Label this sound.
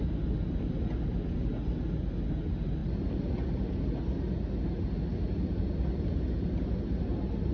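background rumble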